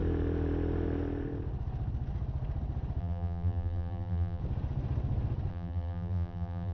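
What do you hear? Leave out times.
Motorcycle engine running while riding, heard from the rider's position.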